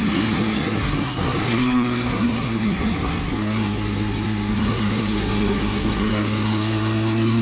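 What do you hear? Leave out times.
Brixton motorcycle engine running under way, its note rising and falling with the throttle.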